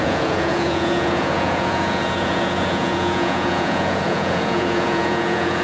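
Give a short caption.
Drum floor sander running steadily as it sands down old parquet flooring, with a small corded power tool running along the wall edge at the same time. A steady machine noise with a few held tones that fade in and out.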